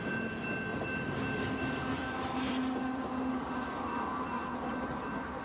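The end of a double-stack freight train rolls past: steady rumble and clatter of steel wheels on rail, with the engine of the trailing distributed-power locomotive, a CP AC4400CW, going by a few seconds in. A grade-crossing bell rings steadily throughout.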